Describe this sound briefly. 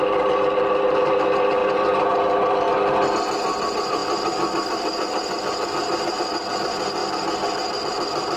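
Metal lathe running with its chuck spinning: a steady whine from the motor and gearing.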